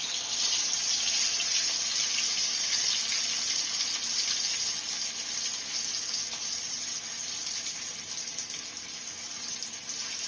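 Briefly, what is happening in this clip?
Masala-coated fish pieces frying in hot oil in a pan.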